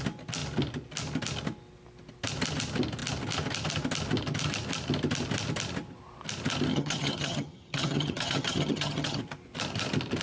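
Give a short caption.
Keystrokes of a 1957 Remington Quiet Riter manual portable typewriter: rapid clacking of typebars striking the platen in several runs, with short pauses between words.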